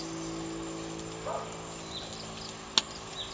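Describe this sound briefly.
Insects chirring faintly with a steady high tone, with a few sharp clicks or knocks.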